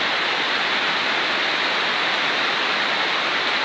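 Torrential rain pouring down and floodwater rushing along the street, a loud, steady, even hiss.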